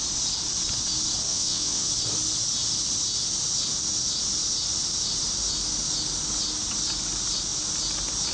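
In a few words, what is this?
insects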